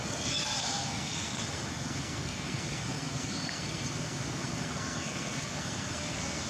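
Steady low outdoor rumble, with a couple of faint, short high squeaks from young macaques scuffling on the grass, about a second in and near the middle.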